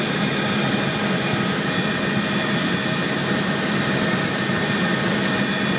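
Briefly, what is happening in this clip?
Aircraft engine running steadily and loud, a constant hum with several high whining tones held over it.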